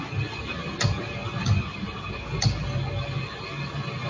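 Two faint, sharp computer-mouse clicks about a second and a half apart, the second louder, as the slideshow is advanced, over a faint low room hum.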